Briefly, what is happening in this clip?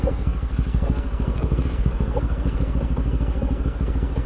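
Motorcycle engine running steadily while riding, with wind on the microphone.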